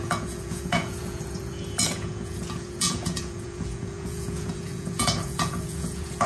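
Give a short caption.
Popcorn kernels popping in a hot, glass-lidded pan.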